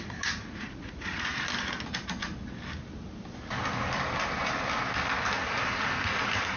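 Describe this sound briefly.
HO scale model train running on Walthers Power-Loc roadbed track.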